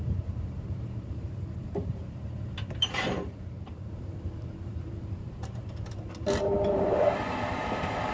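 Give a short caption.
A hand tool rubbing against a wooden bowl spinning on a homemade wood lathe. The first part is quieter, with a low hum and a couple of knocks.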